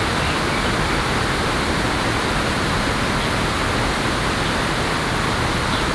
灰瑤子溪, Tamsui Dist., New Taipei City - Stream and Bird sounds
Stream and Bird sounds
Tamsui District, New Taipei City, Taiwan, 16 April 2016, ~08:00